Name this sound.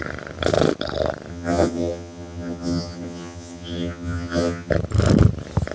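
cat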